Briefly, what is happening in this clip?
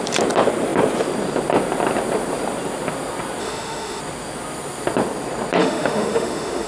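Aerial fireworks bursting at a distance.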